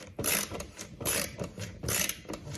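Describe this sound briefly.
Rapid ratcheting clicks as the F-150 fog light's spring-loaded aiming screw is turned with a bit driver back into its plastic clip.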